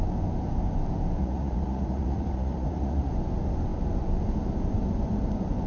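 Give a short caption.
Car driving along a road, heard from inside the cabin: a steady low rumble of engine and tyres that holds constant throughout.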